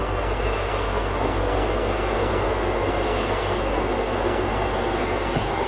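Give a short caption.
A Sprinter diesel multiple unit running slowly into a platform. Its engine hums steadily and its wheels click over the rail joints.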